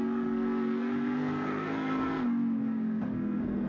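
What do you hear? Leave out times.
Street Stock race car engine heard from inside the cockpit at racing speed, loud and continuous.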